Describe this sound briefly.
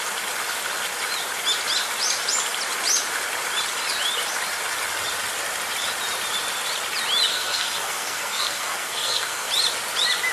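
Small birds chirping and calling again and again, short high notes scattered throughout over a steady background hiss.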